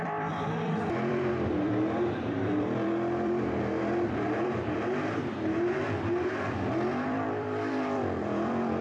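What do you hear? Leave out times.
Car engines revving hard during burnouts.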